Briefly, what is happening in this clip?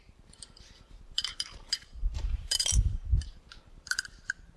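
Scattered light clinks and clicks of hard objects being handled.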